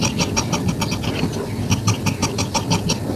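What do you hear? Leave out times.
Fabric scissors snipping through cloth.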